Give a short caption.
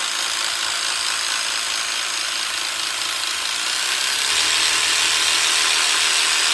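Cordless jigsaw running, its blade clamp driving a golf ball epoxied on in place of the blade back and forth as a massager. A steady whirring buzz that grows louder.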